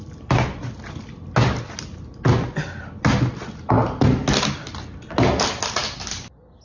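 Plastic water bottle being flipped and landing on a kitchen countertop: a run of sharp thunks, roughly one a second, that stops abruptly near the end.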